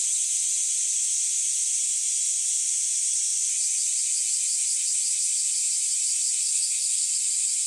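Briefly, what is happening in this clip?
Dense chorus of singing insects.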